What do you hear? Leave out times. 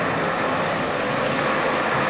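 Tractor-trailer's diesel engine running at low speed as the truck manoeuvres slowly on gravel.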